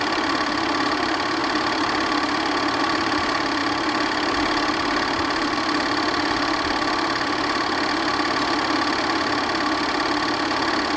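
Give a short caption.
8mm film projector running steadily: an unchanging mechanical whir with a few fixed tones.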